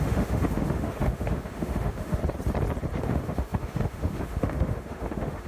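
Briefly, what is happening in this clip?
Narrow-gauge steam locomotive Isle of Man Railway No. 12 Hutchinson heard from its footplate while running: a loud, steady rush of running noise.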